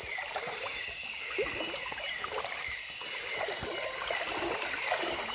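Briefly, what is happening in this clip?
Feet wading through shallow river water: an irregular run of splashes and sloshes as several people walk in the stream. A steady high-pitched tone runs beneath them.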